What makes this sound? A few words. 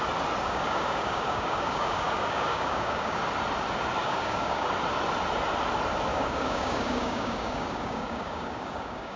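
steam train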